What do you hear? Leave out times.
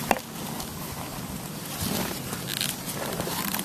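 A knife and leather pouch sheath being handled.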